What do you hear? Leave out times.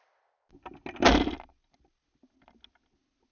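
Shotgun shots at flying doves.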